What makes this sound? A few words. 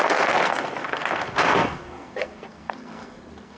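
plastic wrap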